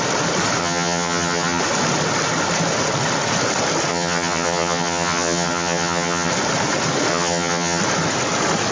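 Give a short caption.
Rushing water of a rocky stream cascading over boulders, a loud steady splash and roar of white water.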